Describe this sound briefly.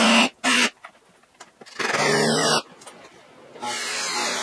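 Hand-held power drill run in four short bursts.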